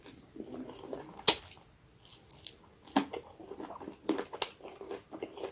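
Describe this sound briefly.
A person chewing a bite of crispy fried chicken in cheese sauce close to the microphone.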